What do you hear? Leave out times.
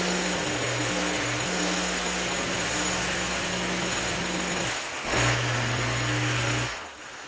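A small petrol engine on a power tool running under a steady hiss, its pitch stepping up and down.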